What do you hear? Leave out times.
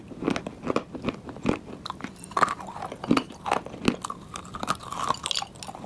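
Dry clay chunks being bitten and chewed: a dense, irregular run of sharp crunches and gritty crackles.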